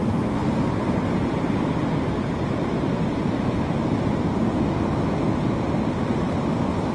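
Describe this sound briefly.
Sea surf breaking and washing up a sand-and-shell beach among rocks: a steady, loud rush of waves with wind.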